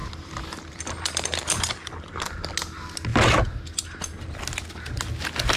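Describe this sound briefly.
Scattered light clinks and rustling from work gear being handled.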